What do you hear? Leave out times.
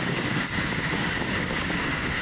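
Sled sliding fast over packed snow: a continuous loud scraping hiss with a low rumble, and a few light knocks.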